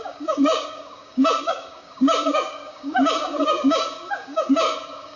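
Siamang calling: a loud series of barking whoops, one a little less than every second, each starting sharply and dropping in pitch. Siamangs boom these calls through an inflated throat sac.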